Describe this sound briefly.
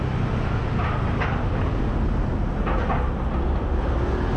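Motorbike engine running at road speed, its pitch shifting a little with the throttle, under steady wind rumble on the microphone and the sound of the surrounding street traffic.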